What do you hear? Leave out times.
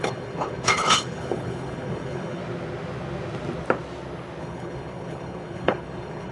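Kitchen utensils clinking and knocking against dishes and pans during cooking.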